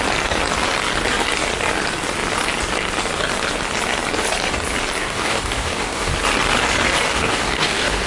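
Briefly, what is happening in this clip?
Steady rain pattering on an umbrella overhead, an even dense hiss of drops. A deeper rumble swells briefly a few times underneath.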